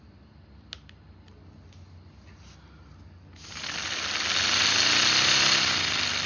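A paper four-cylinder radial air engine model running briefly on low-pressure air, its exhaust blowing through a paper turbocharger: a loud rush of air with fast pulsing that starts a little over halfway in. Its pitch rises and then falls as the engine speeds up and runs down. A small click comes about half a second in.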